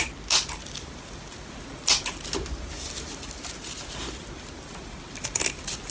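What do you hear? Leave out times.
Scissors snipping the ends of a paper-yarn tassel, with two sharp snips standing out. Soft rustling of the paper yarn comes between them as the crocheted bag is handled.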